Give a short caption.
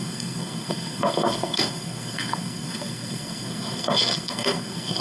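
Small plastic clicks and rubber-band snaps as fingers place and push loom bands onto the pegs of a plastic Rainbow Loom.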